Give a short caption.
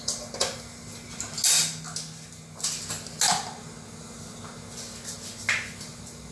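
Kitchenware being handled: about a dozen irregular clinks and knocks of pots, dishes and utensils.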